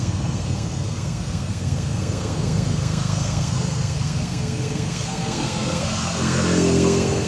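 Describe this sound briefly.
Road traffic.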